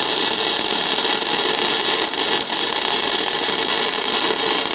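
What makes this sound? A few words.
welding arc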